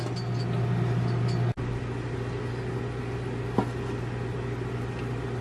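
Steady low mechanical hum, cutting out for an instant about two seconds in, with a soft knock of a chef's knife on a wooden cutting board near the middle.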